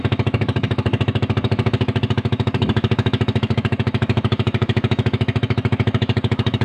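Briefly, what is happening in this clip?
Small motorboat engine running steadily at speed, one constant pitch with no change in engine speed.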